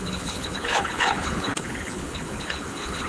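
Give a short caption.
Light handling clicks and taps of a pressed-steel toy truck cab as rubber tires are fitted onto its axles.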